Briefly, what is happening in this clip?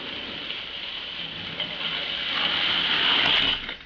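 Hornby model locomotive's small electric motor whirring as it runs along the track.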